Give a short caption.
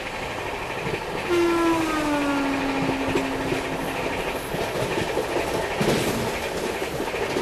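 Sealdah Rajdhani Express running at speed: a steady rumble from the coaches with the clickety-clack of wheels over rail joints.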